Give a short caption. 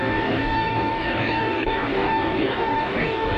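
Jet aircraft engines heard inside the cabin: a steady drone with a constant high whine.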